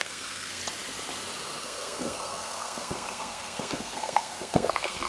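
Cola fizzing in a glass mug close to the microphones, a steady hiss of carbonation. About halfway through come the swallowing sounds of drinking it, the gulps coming quicker toward the end.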